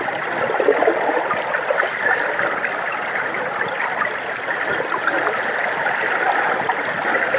Kelvin Walkway, Glasgow, UK - Kelvin Hydrophone
Recorded on a Sound Devices 633 with an Aquarian Audio H2a Hydrophone